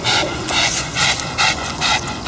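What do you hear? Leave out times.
Boston terrier panting hard in quick rhythmic breaths after chasing a tennis ball.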